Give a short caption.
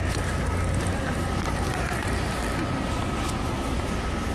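Shopping cart rolling across a hard store floor: a steady low rumble from its wheels.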